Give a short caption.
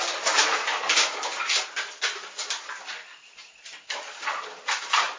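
Empty plastic bottles clattering and rattling on a concrete floor as a dog pushes through them, in repeated bursts of clicks and knocks with short pauses between.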